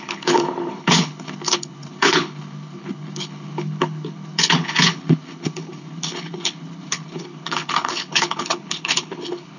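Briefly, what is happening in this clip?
Irregular clicks and light knocks of small hard objects being handled on a wooden workbench, a few of them sharper and louder.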